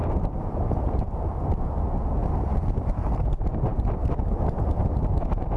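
Wind buffeting an exterior-mounted camera on a moving car, with a low road rumble and many irregular small clicks and knocks.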